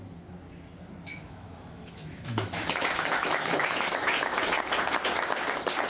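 Small audience clapping in applause, breaking out about two and a half seconds in after a quiet stretch and continuing loud and dense.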